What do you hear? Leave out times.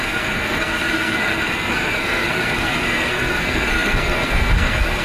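San Francisco cable car coming up the hill on its tracks.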